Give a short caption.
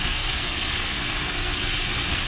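A 40-year-old custom Triumph motorcycle's engine running at a steady cruising speed, under a loud, even rush of wind over the camera's microphone.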